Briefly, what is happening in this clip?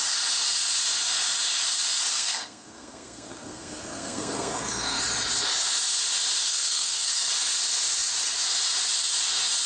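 Oxy-acetylene cutting torch hissing loudly as it cuts out an exhaust-manifold bolt.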